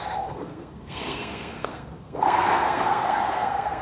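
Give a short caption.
A man breathing deeply and slowly in and out, a few long audible breaths.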